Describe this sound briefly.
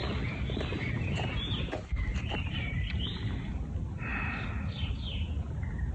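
Small birds chirping in the trees, short calls that slide in pitch, coming and going, over a steady low rumble.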